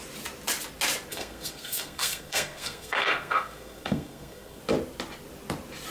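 Tarot cards being shuffled and handled: an irregular run of short, sharp card slaps and riffles, the loudest about three seconds in.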